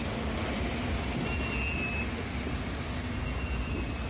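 Ride-on floor scrubber machines running with a steady mechanical hum and low rumble, and a faint high whine that comes and goes.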